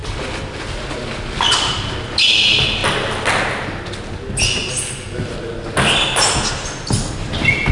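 Table tennis ball bouncing in short, sharp pings and knocks between points, ringing in a large hall.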